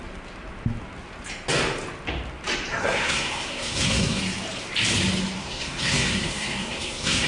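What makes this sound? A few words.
retching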